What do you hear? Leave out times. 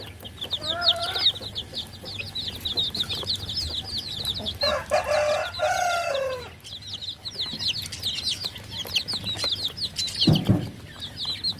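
Baby chicks peeping nonstop in fast, high chirps.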